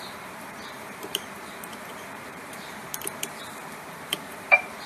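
Sharp clicks in the cab of a Scania K280 bus as the dashboard display's menu is stepped through: one single click, then a quick run of three, then two more, the last and loudest just before the end. Under them is a faint steady hiss.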